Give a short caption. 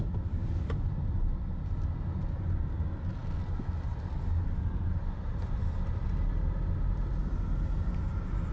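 Audi A3 30 TFSI driving slowly, heard from inside the cabin: a steady low engine and tyre rumble.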